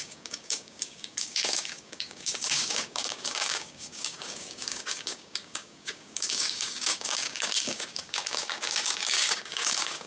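Tracing paper crinkling and rustling as it is unwrapped from a small tin by hand, with paper tape peeling away; irregular crackles, busiest and loudest near the end.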